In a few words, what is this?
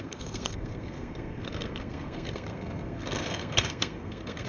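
toy train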